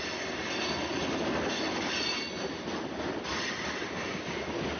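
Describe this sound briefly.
Freight train cars rolling past: steady rumble and clatter of steel wheels on the rails, with high-pitched wheel squeal coming and going several times.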